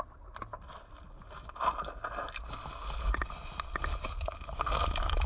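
Flowing river water with wind buffeting the microphone, a steady rushing hiss over an uneven low rumble, with scattered small clicks and splashes.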